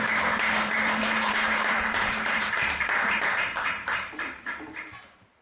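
Audience applauding with dense hand clapping, which fades away over the last couple of seconds.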